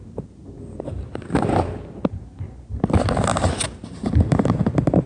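A run of quick knocks and thuds, which the recorder takes for the upstairs neighbours stomping, mixed with two bursts of close scraping and rustling: one about one and a half seconds in, and a longer one from about three to four seconds in.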